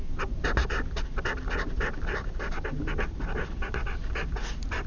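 Felt-tip marker squeaking and scratching on paper in many short, quick strokes as a word is handwritten.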